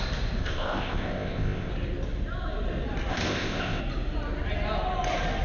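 Badminton racquets striking a shuttlecock in a large gym hall: several sharp pops at irregular spacing over a steady low rumble and voices.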